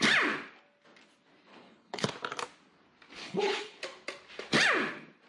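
Impact wrench (rattle gun) firing in about four short bursts to undo bolts, its motor whining down in pitch after the bursts.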